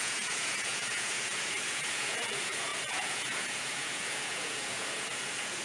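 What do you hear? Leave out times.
Food sizzling in frying pans over high gas burners on a commercial kitchen range.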